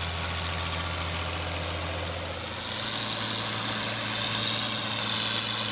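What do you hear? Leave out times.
Fiat tractors' diesel engines running with open exhaust pipes under steady field load.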